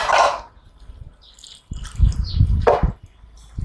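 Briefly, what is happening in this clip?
Hands mixing dal into rice on steel plates: wet, sticky food sounds in short bursts.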